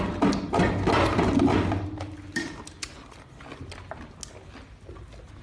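Eating sounds at a meal: a quick run of clicks and knocks for about two seconds, then scattered light ticks, as of chopsticks against bowls and chewing.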